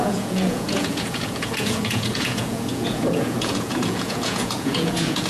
Bibliothek, NAWI Salzburg, Austria - Bibliothek
Bibliothek NAWI Studenten arbeiten an Computern